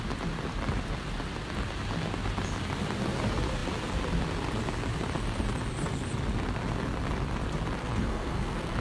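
Heavy rain pouring steadily onto a wet road and pavement, a dense, even hiss with no let-up.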